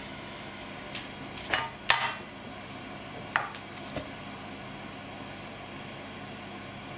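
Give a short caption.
Parchment paper rustling and a handful of light knocks and clicks as a sheet of shortcrust pastry is laid into a metal tart tin on a wooden board and pressed in by hand.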